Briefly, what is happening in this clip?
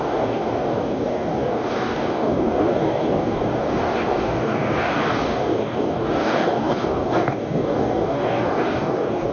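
Handheld butane torch flame running steadily as it scorches pine log slices.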